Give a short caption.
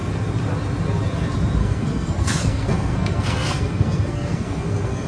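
A steady low background rumble.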